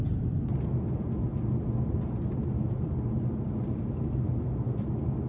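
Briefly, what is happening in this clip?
Steady cabin rumble of an Airbus A330-900neo in flight, with engine and airflow noise heard from inside the passenger cabin. A few faint clicks sit over it.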